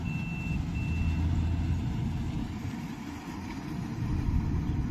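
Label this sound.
diesel engine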